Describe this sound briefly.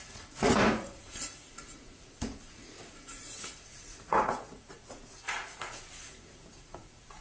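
Pencil scratching on a wooden board as a line is marked out, with a few light knocks and clatters of tools set down on the wood.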